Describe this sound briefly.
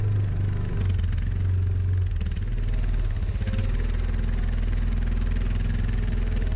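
ATV engine running steadily at low speed while the quad moves slowly along a rough trail.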